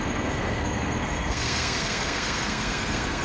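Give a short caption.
NMBS class 86 (MS86) electric multiple unit rolling slowly into the platform with a steady low rumble.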